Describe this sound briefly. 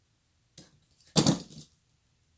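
A knife cutting and prying apart a bottle rocket's cardboard and paper casing.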